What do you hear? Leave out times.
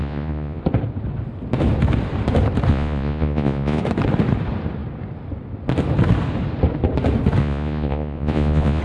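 Fireworks display.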